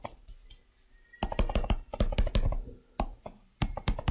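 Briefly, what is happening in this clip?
Stylus pen tapping and clicking on a tablet screen while handwriting.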